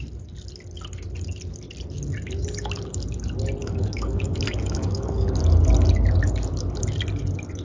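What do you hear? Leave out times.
Small rectangular tabletop cascade fountain: water trickling and dripping into its basin in many small splashes.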